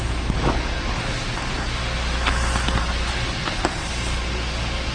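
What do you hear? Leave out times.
Semi truck's diesel engine running steadily with a low hum, with a few light clicks or rattles scattered through.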